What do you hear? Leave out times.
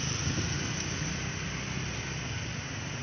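Steady outdoor noise: a low rumble under a constant hiss.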